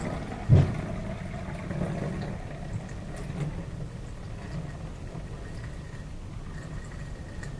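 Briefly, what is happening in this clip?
Yeasty water, washed yeast in water, pouring in a steady stream through a plastic funnel into a plastic bottle as the bottle fills.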